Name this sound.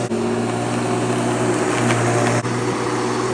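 lawnmower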